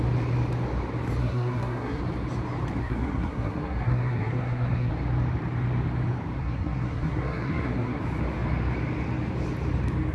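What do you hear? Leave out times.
Road traffic rumbling steadily, a low drone that swells and eases a little without dying away.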